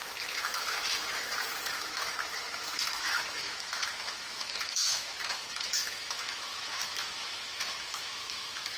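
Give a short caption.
Model railway freight train rolling on track: a steady patter of light, irregular clicks and ticks as the wheels run over rail joints and points.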